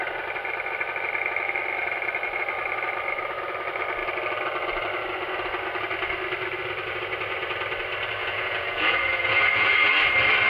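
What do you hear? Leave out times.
Arctic Cat ZRT 600 snowmobile's three-cylinder two-stroke engine idling steadily.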